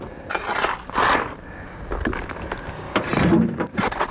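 Shovel scooping loose broken rock, with stones scraping and clattering in several separate strokes about a second apart.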